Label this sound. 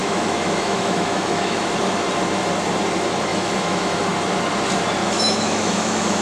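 ship machinery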